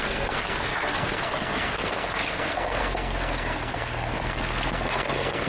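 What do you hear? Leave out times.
Jeep Wrangler JK Unlimited's engine running low and steady as it crawls slowly through deep mud ruts, with scattered short clicks and scrapes from the tyres and brush.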